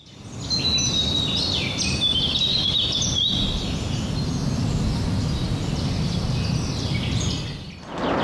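Birds chirping over a low outdoor rumble; about seven and a half seconds in this gives way to a louder, steady rustling noise with scattered clicks.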